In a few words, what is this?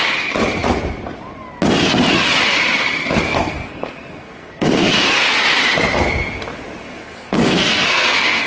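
fireworks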